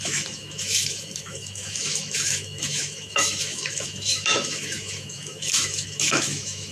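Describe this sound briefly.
Potatoes, onion and chicken being mixed with a yogurt sauce and oil in a bowl: wet stirring sounds with irregular sharp clicks and knocks.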